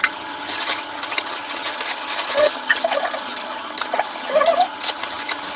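Plastic packaging being handled: a plastic courier mailer and bubble wrap crinkling and rustling, with irregular crackles and a few small squeaks.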